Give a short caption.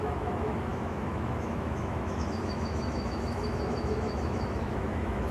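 Steady low background rumble, like distant traffic or room noise.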